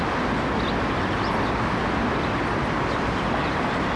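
Steady outdoor background noise: an even rushing din with a low rumble underneath, and a few faint, short high-pitched sounds.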